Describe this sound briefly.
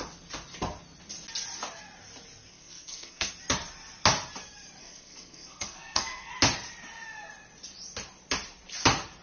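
A small rubber ball bouncing on a hard floor and being hit, over and over, often in quick pairs of knocks. A rooster crows in the background a few times.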